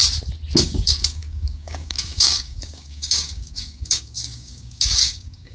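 Cooking things being handled at an outdoor fire: a scatter of short, sharp clatters, rattles and scrapes at irregular intervals, over a low steady rumble.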